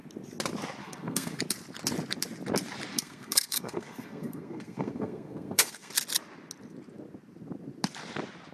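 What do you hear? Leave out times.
Gunfire from several guns on a shooting line: many sharp shots at irregular intervals, some in quick runs of two or three.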